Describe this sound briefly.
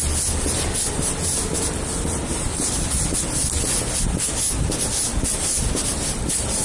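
Footsteps scuffing on wet concrete together with rubbing and handling noise from a phone carried while walking, a run of short scratchy ticks over a low rumble.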